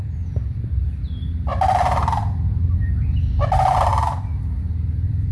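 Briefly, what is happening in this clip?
Sandhill cranes giving their rolling, rattling calls.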